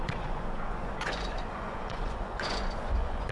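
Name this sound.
football kick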